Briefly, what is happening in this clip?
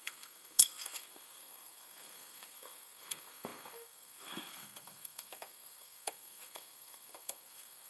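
Irregular sharp metallic clicks and clinks of a spanner and loose metal parts as the timing-belt tensioner is undone.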